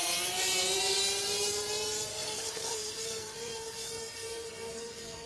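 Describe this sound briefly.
Small engine buzzing as it passes.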